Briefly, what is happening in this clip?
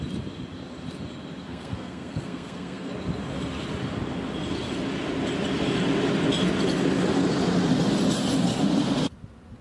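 ET22 six-axle electric locomotive running light past on the nearby track, its rail and wheel noise growing steadily louder as it comes close.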